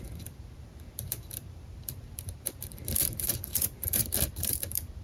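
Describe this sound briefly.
Weak-magnet ferrite pebbles clicking and clattering together in a heap in a metal tin as they are stirred and pulled out in clumps.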